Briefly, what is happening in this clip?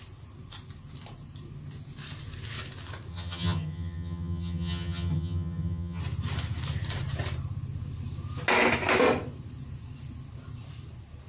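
Metal tongs clinking against a wire grill rack and rustling foil-wrapped food as the packets are turned over a gas burner.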